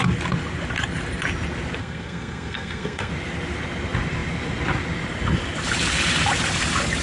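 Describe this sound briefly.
Sharp clicks and knocks of hands on a plastic storage-tote reservoir and its wooden float-marker stick.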